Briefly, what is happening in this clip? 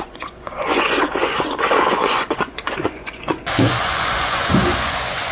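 Close-up mukbang eating: chewing and crunching of rice and side dishes, broken by sharp clicks of a spoon against steel bowls.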